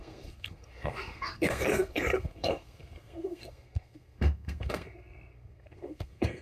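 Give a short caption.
Scattered rustles, knocks and handling noise from a phone being moved about.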